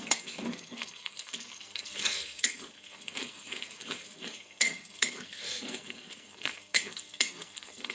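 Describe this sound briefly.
Eggs hitting hot oil in a metal kadai and sizzling steadily.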